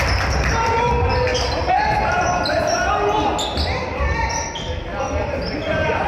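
A basketball game on a wooden sports-hall court: indistinct players' shouts and calls over a ball bouncing, all echoing in the large hall.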